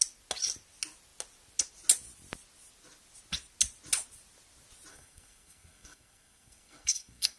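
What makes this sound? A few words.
clicking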